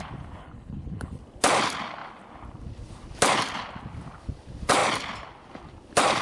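Four shots from a Smith & Wesson M&P Bodyguard .380 ACP pocket pistol, fired at a slow, even pace about one and a half seconds apart, each a sharp crack trailing off in a short echo. The tail of the previous shot fades away in the first moment.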